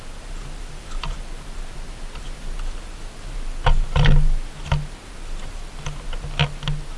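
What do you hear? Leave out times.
Footsteps on a bamboo-slat walkway.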